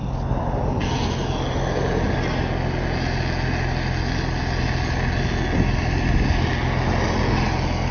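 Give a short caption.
Hofmann road-marking machine working.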